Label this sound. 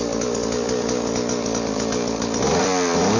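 chainsaw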